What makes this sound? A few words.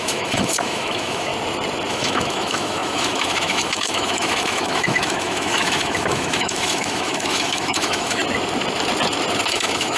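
hand tool handling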